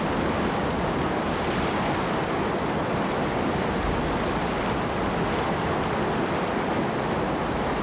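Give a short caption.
Whitewater rapids on a large river.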